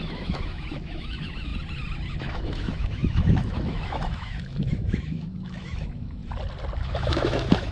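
A hooked fish thrashing and splashing at the water's surface as it is brought to the boat, with the loudest splashing near the end, over a steady low rumble.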